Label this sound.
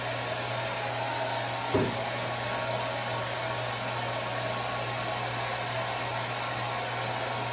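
hair dryer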